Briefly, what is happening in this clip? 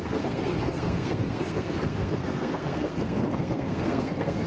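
Passenger express train running at speed, with a steady rush of wheel and track noise.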